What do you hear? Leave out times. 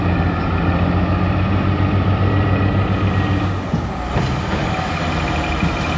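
Caterpillar 966F wheel loader's diesel engine running steadily as the loader works through mud, with a thin whine above the engine note.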